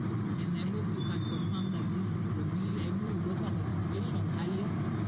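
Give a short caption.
A steady low vehicle-engine rumble runs throughout, under a woman talking.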